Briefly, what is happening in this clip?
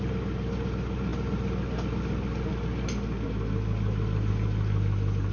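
Land Rover Discovery's V8 engine idling steadily.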